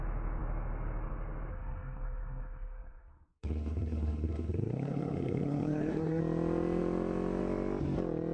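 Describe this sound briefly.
Sport motorcycle engines heard from the bike.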